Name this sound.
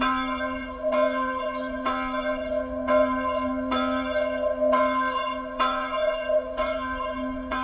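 church bell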